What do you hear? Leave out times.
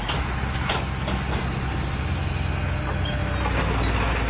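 Heavy diesel earth-moving machinery, bulldozer and dump trucks, working stone.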